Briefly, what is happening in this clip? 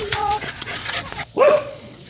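A dog whining and yelping in short, high, wavering calls.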